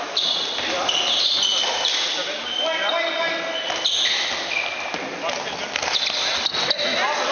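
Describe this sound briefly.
Floorball match play in a large gym hall. Plastic sticks clack against the hollow plastic ball and the floor, with many sharp knocks throughout. Shoes squeak on the gym floor and players call out.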